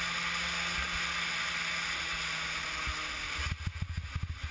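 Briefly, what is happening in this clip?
Kid kart engine heard close up from on board while racing, its pitch climbing for long stretches along the straights and dropping sharply several times as the kart slows for corners.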